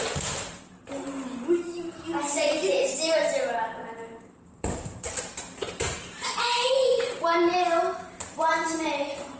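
A child's voice calling out without clear words, in two stretches. There are sharp knocks right at the start and a cluster of them about four and a half to five and a half seconds in.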